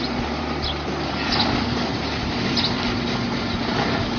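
Diesel engine of a UD concrete mixer truck running steadily at idle, a low even hum.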